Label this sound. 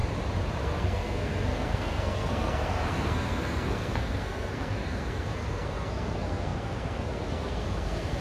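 outdoor ambience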